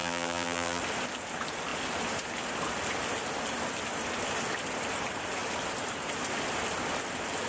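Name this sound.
rain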